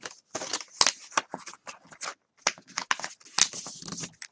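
Paper plate crinkling and crackling as it is bent and folded by hand and the creases are pressed down, in quick, irregular rustles and snaps.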